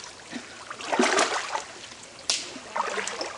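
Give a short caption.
River water splashing and sloshing as a fishing net is hauled in by hand by people wading waist-deep.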